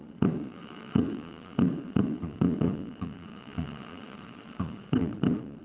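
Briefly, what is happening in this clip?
Aerial fireworks shells bursting in a long irregular series of loud bangs, often several in quick succession, over a continuous hiss.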